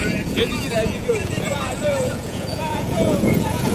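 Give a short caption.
Motorcycle running along a rough dirt road, a steady, rough rumble of engine and road noise, with indistinct voices over it.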